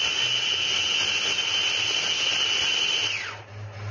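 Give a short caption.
Cuisinart Mini-Prep food processor motor running with a steady high whine as it purées a wet mix of cilantro, jalapeños, lime juice and oil.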